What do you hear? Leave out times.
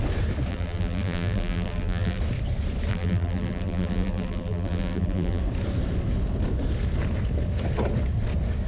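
Wind buffeting the microphone of a camera on a mountain bike being ridden in a race, a heavy steady rumble with frequent small knocks and rattles from the bike.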